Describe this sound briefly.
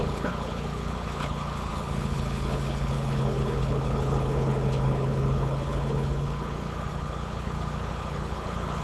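Rayco RG 1625 stump grinder running steadily, its cutter wheel with Greenteeth grinding into a stump.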